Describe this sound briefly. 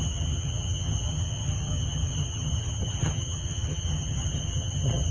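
Crickets trilling steadily, a constant high whine with a higher overtone, over a low, even rumble.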